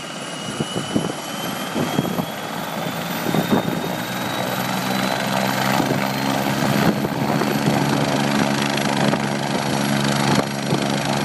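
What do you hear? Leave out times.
Agusta A109 Power twin-turbine helicopter running up on the ground.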